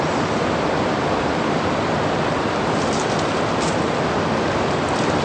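Steady rush of fast river rapids: an even, unbroken noise of flowing water. A few faint high clicks sound about halfway through.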